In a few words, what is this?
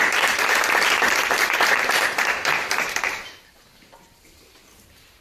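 applause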